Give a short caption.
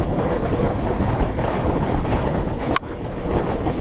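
Wind noise on a bike-mounted camera microphone over the rumble and rattle of a mountain bike riding fast down a loose gravel and dirt track.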